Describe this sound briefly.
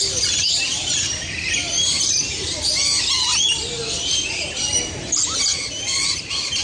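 Rainbow lorikeets chattering: a dense stream of short, shrill, high-pitched chirps and squeaks, many sliding in pitch.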